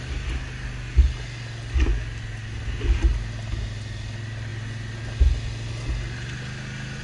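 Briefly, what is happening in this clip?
ATV engine running at a steady cruising pace, its pitch rising and falling slightly, with occasional low thumps along the way.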